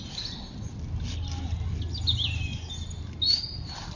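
Birds chirping in short falling notes, several in the second half, over a low steady background rumble, with a few brief clicks.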